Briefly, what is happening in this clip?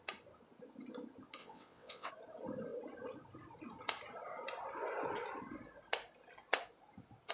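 Bonsai scissors snipping twigs off a water jasmine (anting putri) bonsai in a full pruning.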